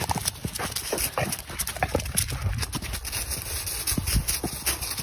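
Footsteps and paws crunching on a frosty gravel track: many irregular sharp crunches, several a second, over a steady low rumble.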